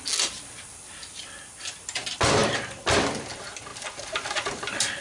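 Handling noise from working the small metal-caged circuit board on a CRT monitor's neck: scattered clicks and knocks of metal and plastic, the loudest a sharp knock about two seconds in, followed by a second one shortly after.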